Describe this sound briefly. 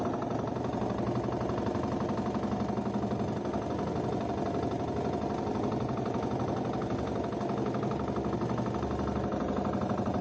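A small fishing boat's engine running steadily, with an even, rapid beat, while the boat trolls a jig.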